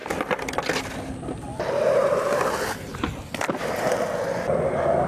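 Skateboard wheels rolling on concrete in stretches, broken by several sharp clacks of the board hitting the concrete as a skater jumps a ramp.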